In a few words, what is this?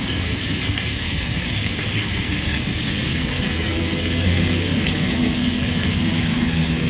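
duck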